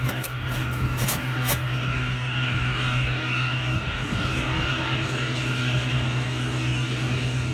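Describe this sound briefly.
Challenger self-propelled windrower's diesel engine running steadily under load as it mows hay, a constant low hum.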